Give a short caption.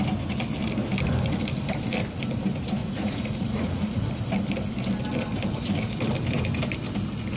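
Limescale-clogged Beretta bithermal gas boiler's heat exchanger crackling with rapid irregular ticks and a few sharper knocks over a steady low hum. The owner takes it for water boiling inside the scaled-up exchanger.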